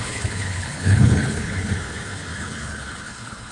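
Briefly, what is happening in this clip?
2011 Ford Mustang GT's 5.0 V8 settling back from a dyno pull, with a high whine falling slowly in pitch as the wheels and dyno rollers coast down.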